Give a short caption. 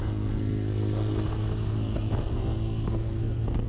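Hawk 250 dual-sport motorcycle's single-cylinder four-stroke engine running while riding at street speed, heard from the rider's position. The engine note holds fairly steady.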